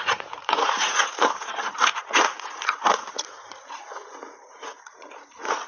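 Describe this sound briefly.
Block ice being bitten and chewed, crunching and cracking in dense runs of sharp snaps, in bursts with brief quieter gaps between mouthfuls.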